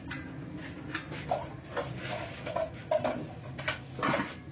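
Irregular light clicks and clinks of cooking pots and utensils, with a louder clatter about four seconds in.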